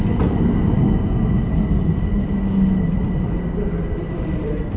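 Bucharest metro train running, heard from inside the carriage: a steady low rumble of wheels on rail with faint steady high whines. It grows slightly quieter toward the end as the train slows into a station.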